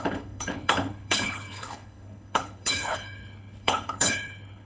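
Steel spatula stirring pasta in a metal wok, knocking and scraping against the pan: a string of sharp, ringing clanks at an uneven pace, several to a second at times.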